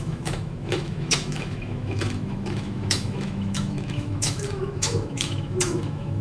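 A person eating with his mouth close to the microphone: irregular sharp smacks and crunches as he chews, about ten of them, over a steady low hum.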